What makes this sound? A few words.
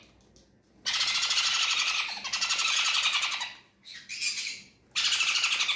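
parrot chick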